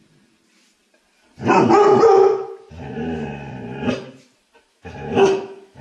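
A dog barks loudly about one and a half seconds in, then keeps up a drawn-out, steady grumbling moan for over a second; it barks again about five seconds in and follows with another long moan.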